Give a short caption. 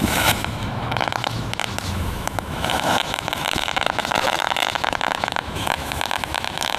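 Knetterkogels crackling-ball firework going off.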